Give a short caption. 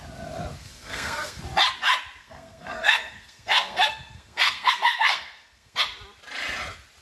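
A dog barking repeatedly, in quick runs of several barks with short pauses between them.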